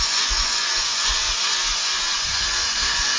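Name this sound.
fishing reel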